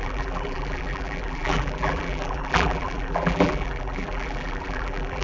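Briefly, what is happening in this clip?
Bowling alley ambience: a steady rumble of bowling balls rolling down the lanes.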